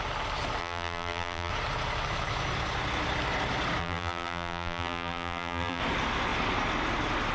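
Heavy diesel truck engine running loudly and steadily, a low rumble under a dense roar.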